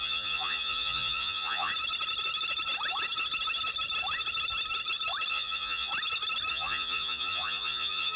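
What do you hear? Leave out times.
Night chorus of calling frogs: a steady, shrill trilling at several pitches.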